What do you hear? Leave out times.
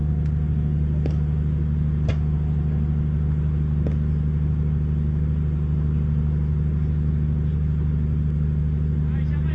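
A steady low mechanical hum, like an engine or generator running without change.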